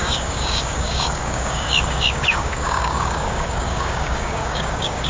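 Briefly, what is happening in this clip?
Birds calling from a mixed flock of wading birds and ducks: scattered short, high calls and brief whistled notes.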